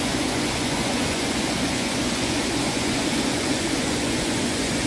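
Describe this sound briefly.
Waterfall.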